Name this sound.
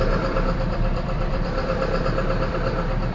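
tractor engine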